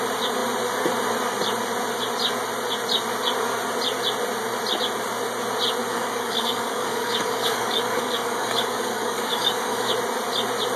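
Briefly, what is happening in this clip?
Many honeybees buzzing steadily around an opened hive.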